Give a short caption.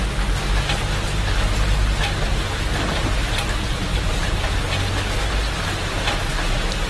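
Steady rain falling on leafy shrubs, a dense patter of drops, with a low rumble underneath.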